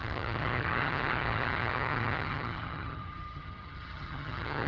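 OMP Hobby M1 mini RC helicopter in flight: the steady whir of its brushless direct-drive main and tail rotors, swelling louder about a second in and again near the end.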